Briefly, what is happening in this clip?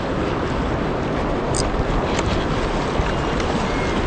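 Steady wind noise on the microphone over flowing river water, with a few faint ticks.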